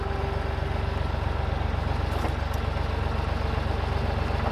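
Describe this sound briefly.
Skid steer engine idling steadily.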